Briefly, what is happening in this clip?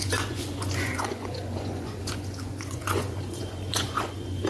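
Close-up chewing and wet mouth clicks of someone eating rice and chicken curry by hand.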